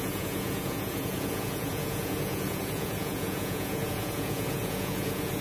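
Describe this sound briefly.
Band sawmill running steadily with its engine, a loud continuous machine sound.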